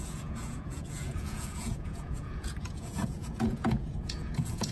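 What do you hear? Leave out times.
Clicks, taps and scraping of hand tools and metal parts as the BMW transfer case servo motor is unbolted and worked free from under the car.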